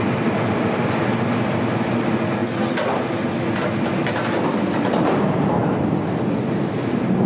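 A small hand tool scraping and rubbing over a stamped steel car body panel during surface inspection, over a steady factory-floor hum.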